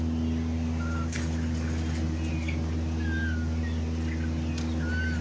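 Young peafowl giving short whistled peeps, scattered calls that glide down in pitch, over a steady low hum with a few sharp clicks.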